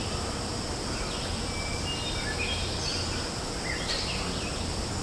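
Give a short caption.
Forest ambience.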